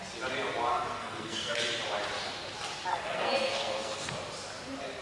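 Indistinct speech echoing in a large sports hall, quieter than the instructor's talk around it.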